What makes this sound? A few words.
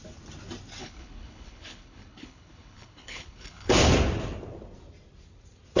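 power tool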